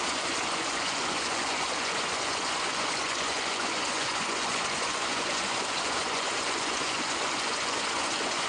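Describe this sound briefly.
Waterfall pouring into a pool.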